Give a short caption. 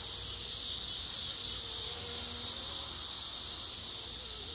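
Blade mCP X BL2 micro RC helicopter flying, its brushless motor and rotor giving a high, buzzing whine that wavers in pitch with the throttle.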